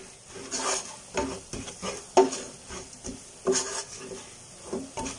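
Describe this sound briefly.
Wooden spatula stirring and scraping a thick onion-and-spice masala around a stainless steel pot, with irregular knocks against the pot and a faint sizzle of the ground spices frying in oil on low heat until roasted.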